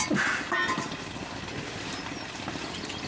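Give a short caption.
Steady hiss of a wood cooking fire and a pot heating on it.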